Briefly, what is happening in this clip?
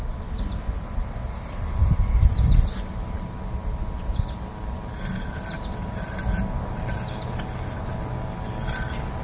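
Husqvarna Automower robotic lawn mower running across grass with a faint steady hum, under a gusty low rumble.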